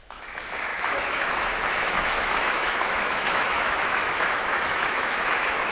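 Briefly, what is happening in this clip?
Audience applauding.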